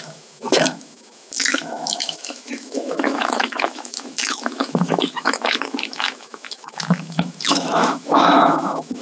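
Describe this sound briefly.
Close-miked chewing of a soft, creamy Basque cheesecake: a quick string of wet mouth clicks and smacks.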